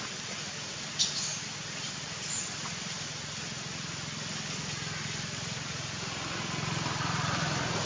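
Steady outdoor background noise with a low hum that grows louder toward the end, and a short sharp click about a second in.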